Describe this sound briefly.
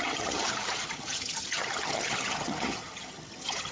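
A long wooden paddle being worked through shallow water choked with floating plants to push a small wooden boat along.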